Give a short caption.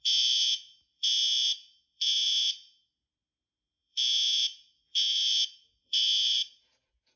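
System Sensor L-Series LED horn/strobe sounding in alarm, giving the temporal-3 evacuation pattern: groups of three short, loud horn blasts with a pause between groups, repeating.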